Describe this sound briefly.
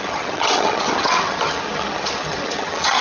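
Clear plastic product box being handled and folded.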